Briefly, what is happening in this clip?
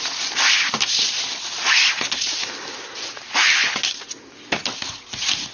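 Denim cloth rubbed along the dyed edge of a leather strap: about five short hissing strokes with small clicks between them. The rubbing slicks and smooths the edges after the edge dye has set.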